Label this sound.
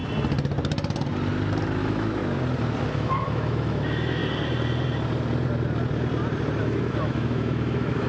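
motorcycle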